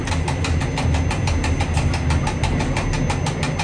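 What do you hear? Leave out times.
Diesel railcar engine running steadily, heard from inside the driver's cab as the train moves off slowly: a low rumble with a fast, even ticking rhythm.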